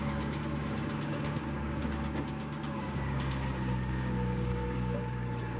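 Engine running steadily during a tow start of an International Harvester 350 Utility tractor pulled on a chain, its sound changing about two and a half seconds in.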